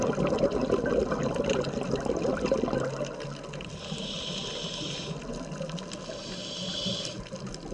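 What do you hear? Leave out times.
Scuba diver breathing underwater through a regulator: a short hiss from the demand valve on each inhale.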